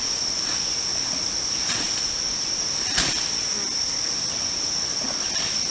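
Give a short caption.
Steady high-pitched drone of forest insects.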